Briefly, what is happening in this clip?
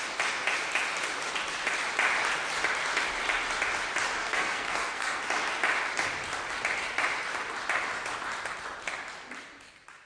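Audience applauding.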